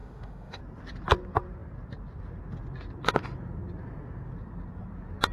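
Handling noise from working a landing net and a fish by hand: a handful of sharp clicks and knocks, the loudest about a second in, over a steady low outdoor rumble.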